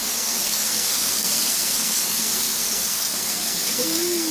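Steady hiss of background noise, even throughout, with a short hum that rises and falls in pitch about four seconds in.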